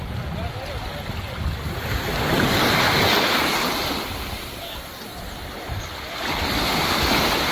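Sea waves washing onto a rocky shore, the wash swelling twice, with wind buffeting the microphone.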